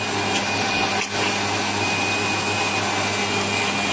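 Electric mixer grinder running steadily, its stainless steel jar blending chopped ripe mango on its own into a smooth purée. The motor gives a constant hum with a high whine over it.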